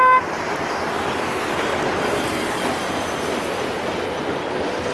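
A short, loud single-note horn beep, then a steady rumble of road traffic and the passing diesel-hauled train.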